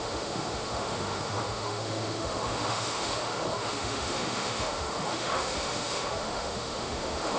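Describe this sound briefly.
Dog-grooming blower dryer pushing air through its hose into a St. Bernard's wet coat.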